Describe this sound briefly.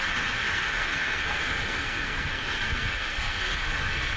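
Rushing river water, a steady hiss, with an irregular low rumble like wind buffeting the microphone.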